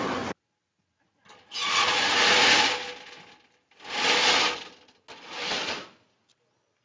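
Three long scraping strokes, wood rubbing on wood, with a sharp click between the second and third, as a shop's wooden door shutters are worked open by hand.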